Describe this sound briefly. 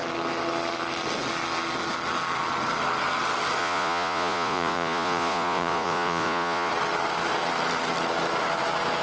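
Christy 463 PC hovercraft running at speed: its engines and ducted thrust propeller make a steady, loud drone over the hiss of spray.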